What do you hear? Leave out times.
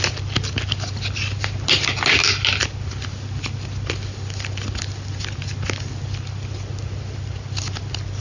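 Hands working soft modeling clay out of a plastic palette: scattered sticky crackles and crinkles as the clay is pulled and pressed.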